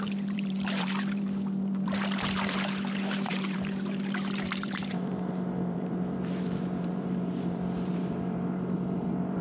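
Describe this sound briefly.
Water splashing and sloshing in irregular bursts as a hooked trout thrashes and is scooped into a landing net beside the kayak.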